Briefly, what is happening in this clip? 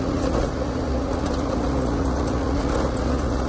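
Kawasaki KLE 500's parallel-twin engine running steadily as the bike rides a rough gravel track, with wind and road noise rumbling underneath.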